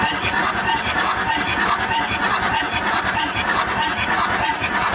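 A 2.5 TDI V6 diesel engine being cranked on its starter motor with all glow plugs removed, spinning freely in a fast, even rasping rhythm during a compression test.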